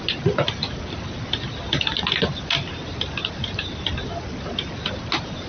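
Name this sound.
clicks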